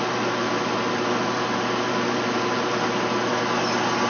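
Milling machine spindle running steadily as a 25/64-inch twist drill bores out a stripped 3/8-16 bolt hole in a Norton Commando aluminium cylinder head, drilling it out for a Helicoil thread insert. Faint high chirps from the cut come in near the end.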